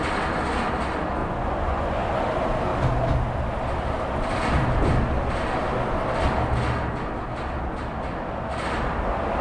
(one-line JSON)
{"title": "Pl. de la Gare, Précy-sur-Oise, France - Pont de Précy 2", "date": "2022-01-07 17:38:00", "description": "Passage of cars on the bridge, recorded from under the bridge with Roland R-07+CS-10EM.", "latitude": "49.20", "longitude": "2.38", "altitude": "26", "timezone": "Europe/Paris"}